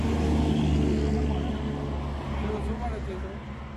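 A bus driving past on the road, its engine drone swelling to a peak about a second in and then fading as it moves away.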